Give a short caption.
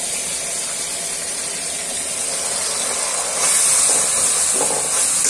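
Onions and green chillies sizzling steadily in a pot as ground cumin, garlic and ginger paste is added.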